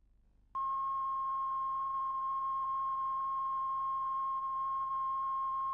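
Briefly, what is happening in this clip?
Steady 1 kHz broadcast line-up tone, the test signal that goes with colour bars, with a faint hiss.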